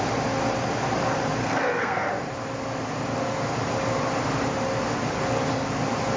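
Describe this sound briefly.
Toyoda FH60 horizontal machining center running.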